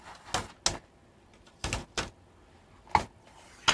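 Protective plastic film being peeled off a motherboard: about seven short, scratchy rips, irregularly spaced, with quiet gaps between.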